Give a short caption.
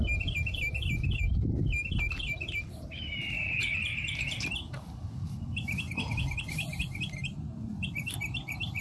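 A small bird calling again and again in quick chirping trills.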